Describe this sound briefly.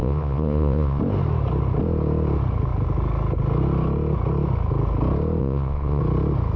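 2020 Yamaha YZ250FX's 250 cc four-stroke single-cylinder engine being ridden hard on a dirt trail.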